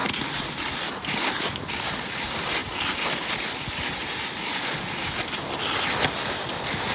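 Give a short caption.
Cross-country skis sliding on packed snow.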